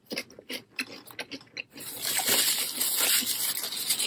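Crispy fried-chicken breading being pulled off and eaten: a few light crackles as the piece is picked off, then, about two seconds in, close, steady crunching as it is chewed.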